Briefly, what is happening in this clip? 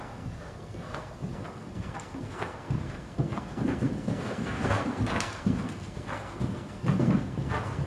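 Hoofbeats of a ridden horse on the sand footing of an indoor riding arena.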